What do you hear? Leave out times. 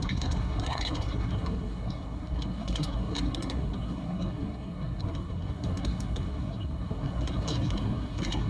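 A 44-year-old Toyota Corolla DX driving slowly along a rough dirt lane, heard from inside the cabin: a steady low engine hum with scattered knocks and rattles from the car over the bumps.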